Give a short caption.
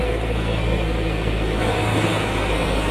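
Steady engine and tyre-on-road noise heard from inside a vehicle's cabin while driving on an expressway, a constant low hum under road rumble.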